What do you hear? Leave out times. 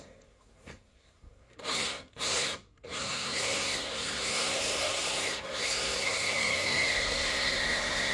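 Cordless drill running a larger twist bit through the steel side panel of a mini skid steer, opening up a pilot hole. It runs in several short bursts.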